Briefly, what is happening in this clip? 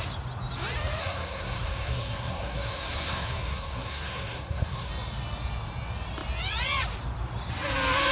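Small acro quadcopter's 1105 6000KV brushless motors on a 3S battery, spinning 3-inch props: a thin, buzzing whine that rises and falls in pitch with the throttle as it flies. Several brief louder surges mark punches of throttle.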